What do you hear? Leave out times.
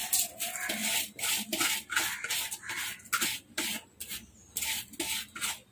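Soaked rice being scraped by hand out of a plastic bowl into a pot of water.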